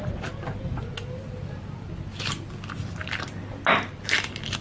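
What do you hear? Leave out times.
Soft crinkling and small clicks of a plastic piping bag being snipped open with scissors and squeezed as slime is piped into a glass dish.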